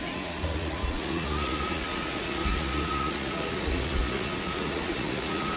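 Dyson V11 Absolute cordless stick vacuum running on carpet: a steady rush of suction with a high motor whine that steps up in pitch about one and a half seconds in. A few brief low thumps sound through it.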